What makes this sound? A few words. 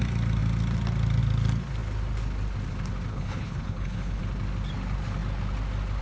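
truck engine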